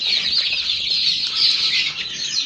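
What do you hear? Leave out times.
A pen full of 19-day-old Joper (Indonesian native crossbreed) chicks peeping nonstop, many short, high, falling peeps overlapping into a continuous chorus.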